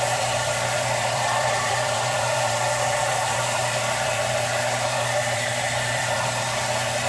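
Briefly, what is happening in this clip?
Central Machinery 4x36 belt and disc sander running steadily with a low motor hum, while muscadine vine wood is rubbed back and forth on its 80-grit belt; the rough sanding noise swells and eases with the strokes.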